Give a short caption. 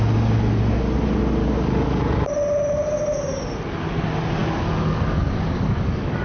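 Heavy diesel trucks passing close by on a highway: a deep engine drone and tyre noise.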